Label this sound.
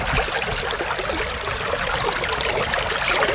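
river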